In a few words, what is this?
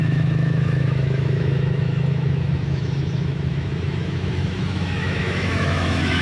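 vehicle engine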